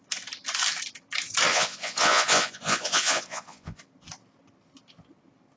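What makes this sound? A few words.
card pack wrapper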